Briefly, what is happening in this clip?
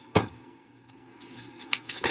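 Paper card envelope being handled.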